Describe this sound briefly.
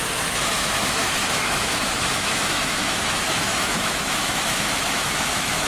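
Side paddle wheel of the steam paddle steamer PS Melbourne churning the river water as she steams past.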